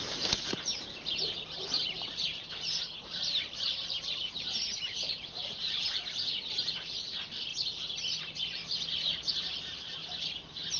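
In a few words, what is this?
bird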